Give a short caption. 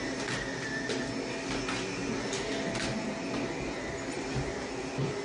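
Upright vacuum cleaner switched on and running steadily.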